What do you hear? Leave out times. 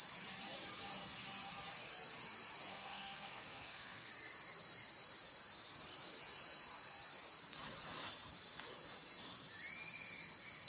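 A steady, high-pitched insect chorus buzzing without a break, with a few faint short chirps over it.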